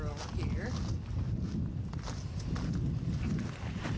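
Wind buffeting the microphone: a loud, uneven low rumble. A voice is heard briefly at the start.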